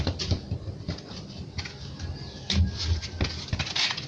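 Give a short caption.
Quick, irregular footsteps and shoe scuffs on a concrete floor as feet step over and around a football.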